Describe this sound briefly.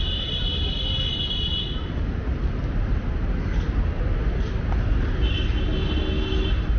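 City street traffic: a steady low rumble of passing vehicles.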